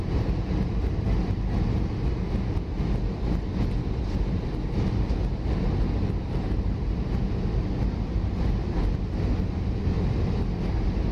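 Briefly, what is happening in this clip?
Steady low rumble inside the cabin of an Alitalia Airbus A320 on its arrival descent, heard from a seat beside the wing: jet engine and airflow noise.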